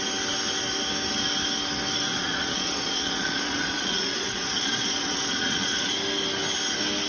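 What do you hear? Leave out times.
Electric pressure washer running steadily, with the hiss of its water jet spraying over the car's engine on a lower-pressure setting.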